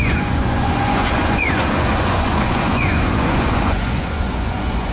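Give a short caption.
Street ambience: a steady low rumble of wind on the microphone and road traffic.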